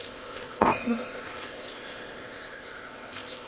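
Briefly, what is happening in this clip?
Honeybees buzzing steadily, a low even hum around an open five-frame hive.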